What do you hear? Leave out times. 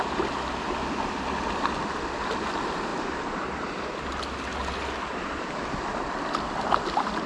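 Steady rush of a shallow, rocky river flowing over stones.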